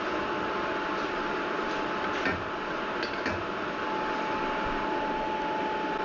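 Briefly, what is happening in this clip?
Oil sizzling in a wok, with a wooden spatula scraping and tapping against the pan.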